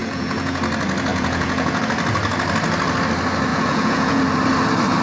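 Small diesel locomotive of a park railway running as it approaches with its train of coaches, the engine drone and running noise growing steadily louder; a deeper engine tone comes in about halfway through.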